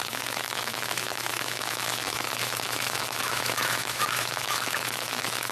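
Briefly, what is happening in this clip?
Steady rain falling: a continuous hiss with a dense, irregular patter of individual drops, over a faint low hum.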